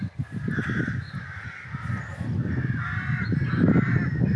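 Birds calling again and again, the calls coming one after another, over a continuous low rumbling noise.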